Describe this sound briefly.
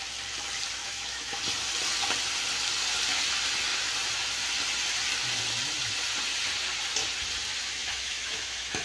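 Pieces of tarpon sizzling as they fry in hot oil in a frying pan.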